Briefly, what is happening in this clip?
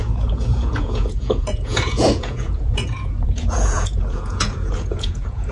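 Close-up eating sounds: noodle soup being slurped and chewed, with spoons and forks clicking against bowls in short irregular bursts.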